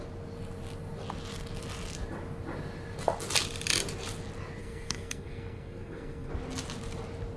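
A Himalayan Persian kitten's claws and paws scrabbling at a fluffy toy on a wooden floor: a few short, scratchy rustles, the loudest about three and a half seconds in, over a faint steady hum.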